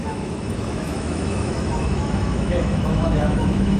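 Steady low rumble of airport background noise, slowly growing louder, with a low steady hum coming in about halfway through.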